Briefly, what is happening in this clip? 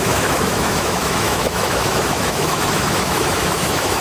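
Loud, steady rush of a fast-flowing rocky mountain stream.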